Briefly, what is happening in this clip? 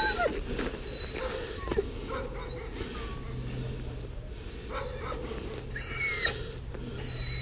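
Young German Shepherd puppy whining again and again on its leash, each high whine falling steeply in pitch.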